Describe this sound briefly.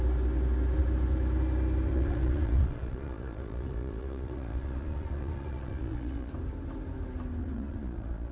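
Volvo Olympian double-decker bus's diesel engine heard from the upper deck, pulling and climbing in pitch through several gear changes.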